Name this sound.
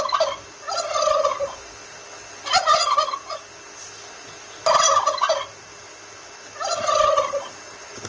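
turkey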